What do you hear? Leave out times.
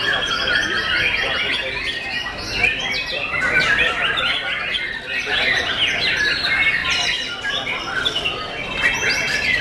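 Several white-rumped shamas (murai batu) singing at once: a dense, loud, unbroken tangle of overlapping whistles, rapid trills and chirps, with human voices mixed in underneath.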